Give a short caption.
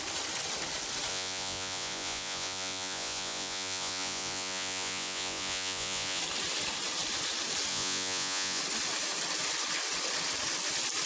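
Steady hiss of running water at a soil-biotechnology sewage treatment plant, an even high rushing sound with little low end.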